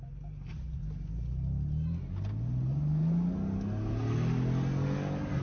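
2018 BMW M3's twin-turbo inline-six accelerating, heard from inside the cabin. The engine note rises, dips at a gear change about two seconds in, rises again, then levels off.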